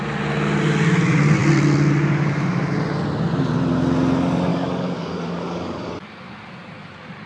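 Vintage cars driving past one after another, their engines running with rising and falling pitch over tyre and road noise. The sound drops suddenly about five and a half seconds in to a quieter passing-car noise.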